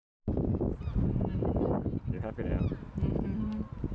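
Wind buffeting the microphone, with birds giving repeated falling, honking calls over it; the sound starts suddenly about half a second in.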